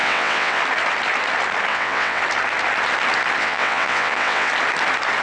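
A roomful of people applauding, a dense, steady clapping.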